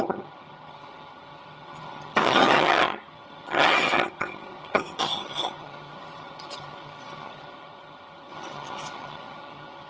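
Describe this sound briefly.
A rusty steel Estwing hatchet and its leather sheath handled on a metal workbench: a run of light knocks and clicks.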